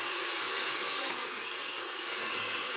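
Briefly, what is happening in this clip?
Hamilton Beach countertop blender running steadily at speed, crushing ice cubes and blending them with water, avocado and banana into a shake, with a high motor whine that wavers slightly.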